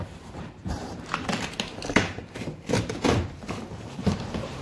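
Large cardboard box being opened and handled: flaps scraping and rustling, with crinkling packing in irregular bursts.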